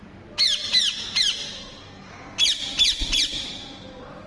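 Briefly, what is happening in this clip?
Indian ringneck parakeets giving loud, harsh screeching calls.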